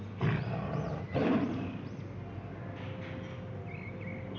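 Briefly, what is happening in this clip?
A run of wild animal and bird calls, one after another.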